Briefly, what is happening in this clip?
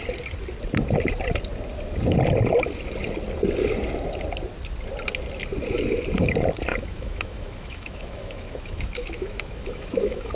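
Water moving around a camera held underwater while snorkeling, heard muffled. Several irregular louder whooshes stand out over a low wash, with a few sharp clicks.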